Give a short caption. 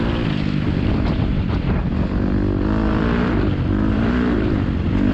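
Motocross bike engine at race pace, loud and continuous, its revs rising and falling again and again.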